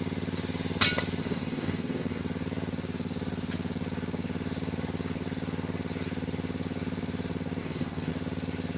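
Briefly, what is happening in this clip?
Mitsubishi Canter truck's diesel engine idling steadily.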